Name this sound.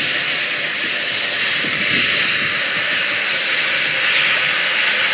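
steam locomotive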